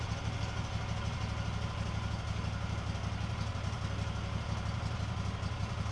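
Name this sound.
lawn tractor engine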